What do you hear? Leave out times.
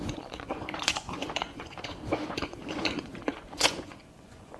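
Close-miked eating of pizza with minced meat: irregular bites, crunches and chewing mouth sounds.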